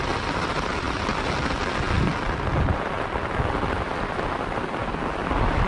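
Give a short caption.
Heavy rain falling steadily.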